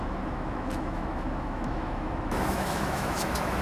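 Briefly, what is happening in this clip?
Steady cabin noise of a Boeing 777-200ER at cruise altitude: the constant rush of airflow and engines heard from inside the cabin, with a low hum underneath.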